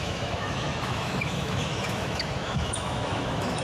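Badminton rally on a hardwood gym court: sharp racket strikes on the shuttlecock, the first right at the start, and several more clicks and a low thump of footfalls on the wooden floor, over the steady background noise of a large hall.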